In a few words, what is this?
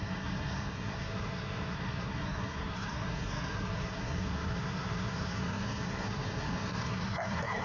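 dog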